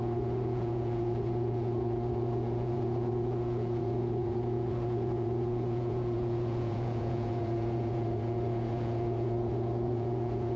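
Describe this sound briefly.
Hangar 9 Timber 110 RC airplane's motor and propeller heard from an onboard camera in flight: a loud, steady drone that holds nearly the same pitch throughout, with air rushing past.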